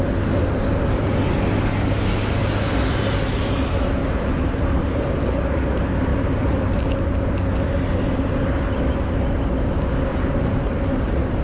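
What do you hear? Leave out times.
Steady wind rush and rolling rumble picked up by a moving action camera.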